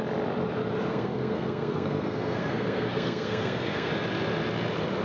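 Loud, steady engine noise with a constant low hum and no break or change in level.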